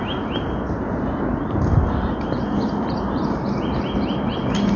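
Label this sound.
bird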